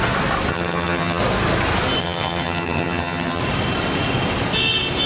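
Hot oil sizzling steadily in a large kadhai as samosas deep-fry, mixed with constant street traffic noise.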